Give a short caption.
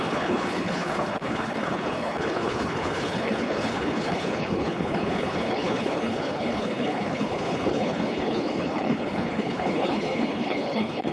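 Container freight train rolling past close by, its wagon wheels clattering over the rail joints in a loud, steady rumble.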